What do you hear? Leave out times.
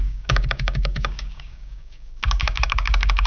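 Logitech MX Mechanical Mini low-profile mechanical keyboard with tactile switches and aftermarket keycaps, typed on steadily at speed: a dense run of key clacks.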